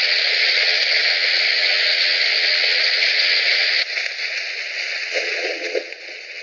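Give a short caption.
Recorded rain ambience from an online background-noise website: a steady rain hiss.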